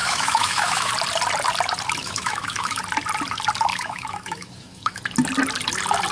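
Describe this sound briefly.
Water showering from a plastic sprinkler rose onto wet soil and into two plant pots as they fill, a steady splashing patter.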